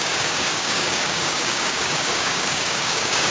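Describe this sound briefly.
Waterfall rushing, water falling over a rock ledge into a pool as a steady dense hiss strongest in the treble.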